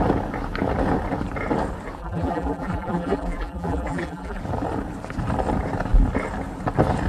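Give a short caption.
Hand-cranked metal meat grinder turning as it grinds marshmallows and pushes them out through the plate. The sound is continuous and uneven, made up of many small, rapid clicks.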